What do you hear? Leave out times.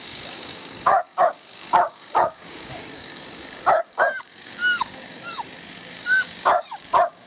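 Border collie–kelpie cross barking over and over in short excited volleys, with high whines between some barks, as it is held back eager to chase the lure.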